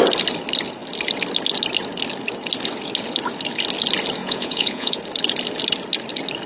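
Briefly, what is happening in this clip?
Water dripping and trickling in a steady, dense patter of small drops, with a few slightly louder knocks now and then.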